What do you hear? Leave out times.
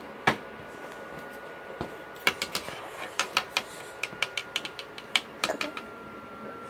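Light, irregular clicks and taps of a wooden pencil knocking on a wooden tabletop and against a cat's paws and claws as the cat bats at it.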